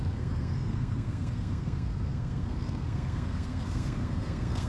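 Steady low rumble of street traffic, with wind buffeting the microphone.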